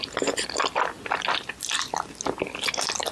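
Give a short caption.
Close-miked eating of noodles.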